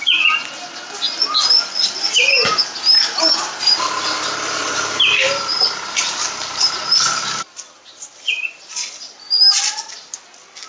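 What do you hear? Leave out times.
A young fancy pigeon's wings flapping as it flutters along the ground, mixed with repeated short, high bird chirps.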